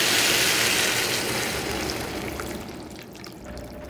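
Water poured into a hot pan of sautéed vegetables: a loud sizzle that dies away over the second half into faint crackles.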